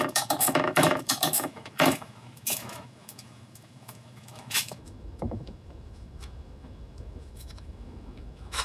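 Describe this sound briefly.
Ratchet wrench clicking in quick runs, stroke after stroke, as the nuts holding the cover on a BMW airhead final drive housing are run down and tightened.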